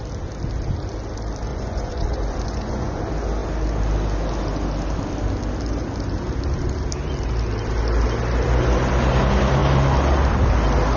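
Road traffic: a car passes on the street, swelling to its loudest about eight and a half to ten and a half seconds in, over a steady low rumble.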